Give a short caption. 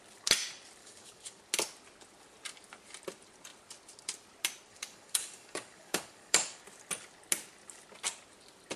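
Hatchet chopping dry wood.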